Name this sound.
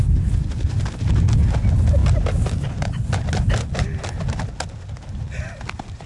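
running footsteps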